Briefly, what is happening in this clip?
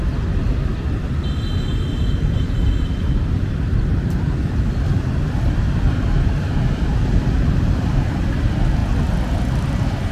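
Steady city street traffic: a constant low rumble of passing vehicles.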